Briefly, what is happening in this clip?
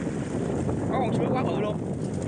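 A small fishing boat's engine running steadily.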